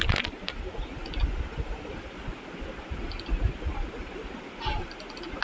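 Computer mouse clicks: a quick run of several clicks just after the start, a single click soon after, and a couple more near the end, over low dull thuds.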